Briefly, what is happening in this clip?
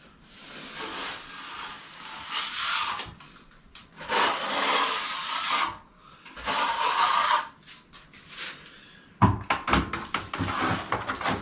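Straight edge scraped across fresh cement render on a blocked-up doorway.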